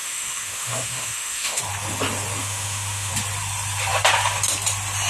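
Gas torch flame hissing steadily. A low steady hum joins about one and a half seconds in, and a couple of brief louder rushes of hiss come near the end.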